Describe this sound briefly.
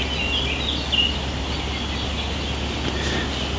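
Birds chirping faintly over a steady low outdoor rumble.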